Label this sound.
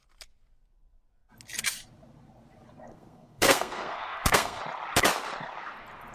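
pistol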